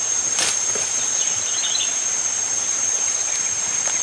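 Steady high-pitched drone of a forest insect chorus, with one sharp snap about half a second in and a few faint chirps in the middle.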